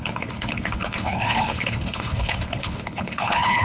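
Rhesus macaque troop foraging on dry ground: a steady patter of small clicks and crackles from food being picked over and chewed, with two short rising-and-falling calls, one about a second in and a longer one near the end.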